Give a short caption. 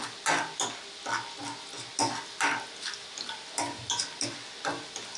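A steel ladle stirring almond pieces frying in ghee and oil in a nonstick wok.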